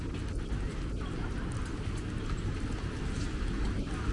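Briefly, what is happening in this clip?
Busy city sidewalk ambience in light rain: indistinct voices of passersby, footsteps on wet paving and a steady rumble of traffic.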